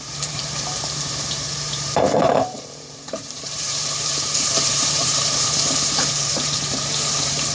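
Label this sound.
sizzling food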